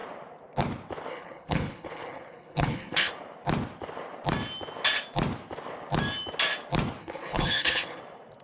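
Smith & Wesson CSX 9mm micro-compact pistol firing about a dozen shots, roughly a second apart at first and then quicker, with the clang and ring of steel plate targets being struck after many of the shots.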